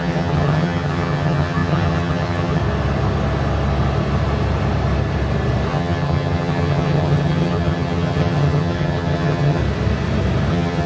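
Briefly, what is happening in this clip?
Helicopter in flight: a steady low drone from the rotor and engine, with a steady high whine over it.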